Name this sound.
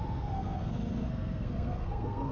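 siren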